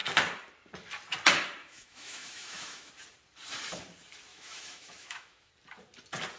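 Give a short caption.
Plastic wrapping sheet rustling and crackling as it is pulled off long packaged beams, in several sharp crinkling bursts.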